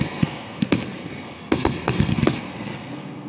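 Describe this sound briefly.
Fireworks going off: aerial shells bursting in a steady run of sharp bangs, often several in quick succession, spread irregularly through the whole stretch.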